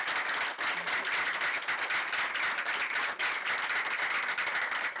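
Audience applause: many people clapping together in a loud, dense run.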